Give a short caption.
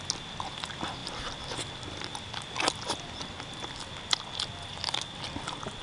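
Close-miked mouth sounds of a person chewing and gnawing soft-boned chicken feet from a bowl of meatball soup: irregular clicks and smacks.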